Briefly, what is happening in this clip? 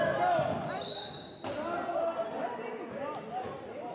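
A basketball bouncing on a gym floor amid many voices talking and calling out, the whole echoing in a large hall.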